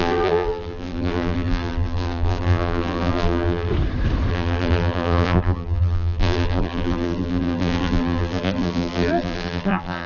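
Mountain bike rolling fast down a dirt singletrack. Tyre noise on the dirt and wind on the camera microphone run throughout, with the bike rattling over bumps. The noise dips briefly about six seconds in.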